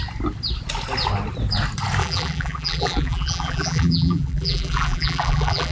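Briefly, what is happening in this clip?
An animal chirping over and over.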